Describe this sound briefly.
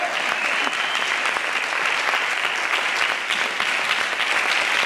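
Concert audience applauding, a dense steady clapping that carries on without a break.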